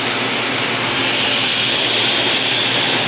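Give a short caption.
Toshiba TMD 13 CNC vertical boring mill running.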